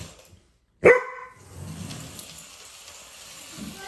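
A dog barks once, loud and sharp, about a second in, and the bark dies away within half a second.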